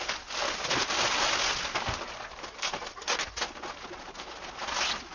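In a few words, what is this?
plastic bag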